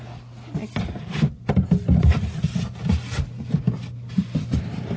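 Handling noise: irregular soft knocks, bumps and rubbing as things are moved about by hand, starting about one and a half seconds in, over a low steady hum.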